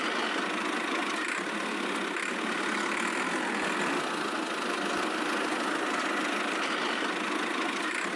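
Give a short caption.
Engine running steadily.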